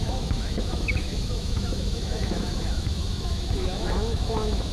Next to the tennis court, Cicada cry